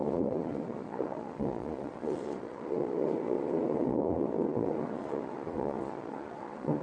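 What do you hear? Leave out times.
Fireworks exploding in a rapid barrage, the booms running together into a continuous rumble.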